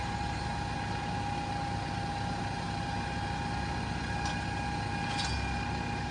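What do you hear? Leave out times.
Diesel engines of two Kubota tractors running steadily under load, with a steady whine, as the larger tractor's front loader pulls a post-hole auger, jammed on a tree root, up out of the ground.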